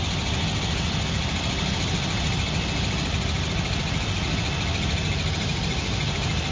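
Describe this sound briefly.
Helicopter in flight, heard from inside the cabin: a loud, steady drone of engine and rotor with a few faint, steady high whines above it.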